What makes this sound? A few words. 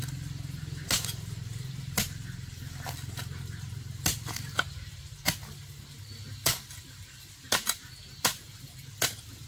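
hoe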